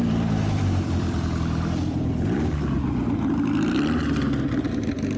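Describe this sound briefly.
Bertone Stratos Zero's four-cylinder V4 engine pulling away.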